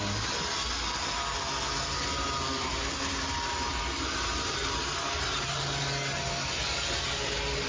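Vintage AHM HO-scale motorized trolley running along model railroad track, a steady mechanical whirring that holds level throughout.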